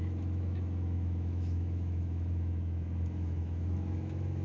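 Isuzu 3-litre turbodiesel engine heard from inside the cab, a steady low drone as the pickup pulls through thick sand, the pitch rising slightly near the end.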